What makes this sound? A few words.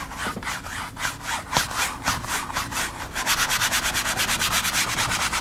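paintbrush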